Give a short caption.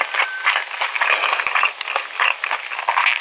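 Close-miked eating of spicy cockle bibimbap: sticky rice chewing and wet mouth clicks.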